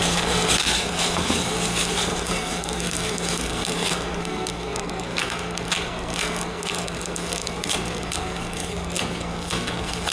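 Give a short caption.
Clear plastic packaging being pulled off and crumpled by hand, crinkling with irregular sharp crackles over a low steady hum.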